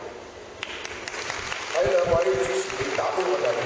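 Applause, hands clapping, starting about a second in after a speech ends, with a voice heard over it.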